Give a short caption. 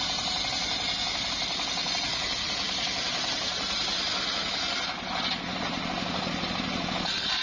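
Homemade engine-driven circular saw bench ripping an old mahogany log, the spinning blade giving a steady high whine over the running machine.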